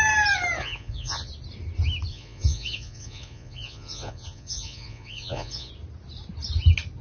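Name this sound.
rooster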